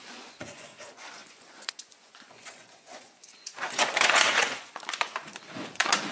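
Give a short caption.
Metal drawers of an old steel cabinet being slid open and shut over and over, each a scraping slide ending in a clunk, about a dozen in all.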